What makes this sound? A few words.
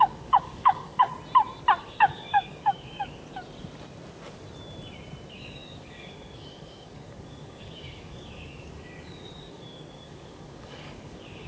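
turkey call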